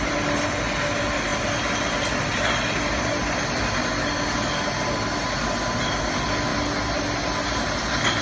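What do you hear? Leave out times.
YQ-200 automatic glass bottle washing machine and its bottle conveyor running, a steady machinery noise, with a few sharp clinks of glass bottles knocking together on the line.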